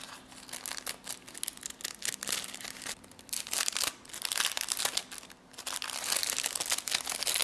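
Clear plastic resealable bags crinkling and rustling as they are handled and opened, in irregular bursts that grow densest a little past the middle.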